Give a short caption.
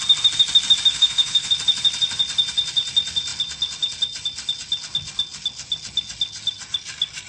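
Issmayer clockwork tin-toy bird cage: a run of short clicking bursts as the key is wound.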